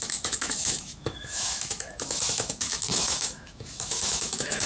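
Samsung laptop keyboard keys being pressed and rattled rapidly by fingers: runs of quick plastic clicks with brief pauses, a satisfying clacking.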